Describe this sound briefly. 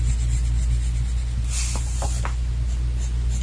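Colored pencil scratching faintly on paper in quick, uneven shading strokes, over a steady low hum.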